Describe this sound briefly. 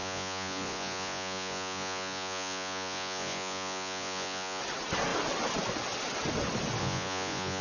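Steady rain with rolling thunder.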